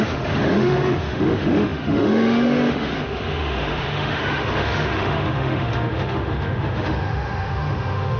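Monster truck's supercharged V8 heard from inside the cab, revved in several quick rises and falls, then running at a steady, lower speed for the rest of the time.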